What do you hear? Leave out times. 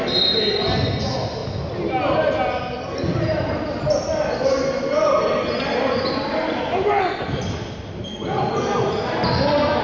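A basketball bouncing on a hardwood gym floor during a game, with voices of players and spectators echoing in a large hall.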